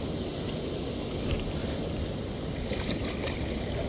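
Ocean surf washing and foaming around shoreline rocks, with wind rumbling on the microphone. A few faint clicks come about three seconds in.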